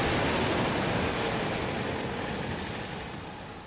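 A van carrying a large, partly filled water tank capsizing in a corner, thrown over by the sloshing water: a loud rushing noise that swells just before and fades slowly over about four seconds.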